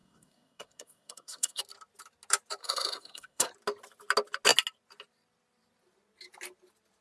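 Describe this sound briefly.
Small metal hand tools tapping, clicking and scraping against the rusty steel case of an oversized lighter, in short irregular bursts with quiet pauses between them.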